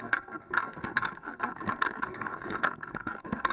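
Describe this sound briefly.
Rushing air and wind noise over a hang glider on final approach.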